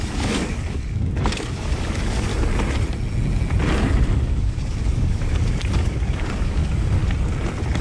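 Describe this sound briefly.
Mountain bike rolling fast down a dirt trail covered in fallen leaves: tyres rolling over dirt and leaves, with wind on the microphone swelling as speed builds. A few sharp knocks as the bike hits bumps.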